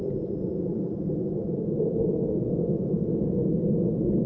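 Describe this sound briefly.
F-35 fighter jet's single F135 turbofan engine heard from the ground as the jet flies overhead.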